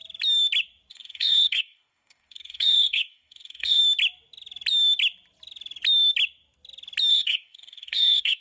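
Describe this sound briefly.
Ashy tailorbird (prenjak kepala merah) calling.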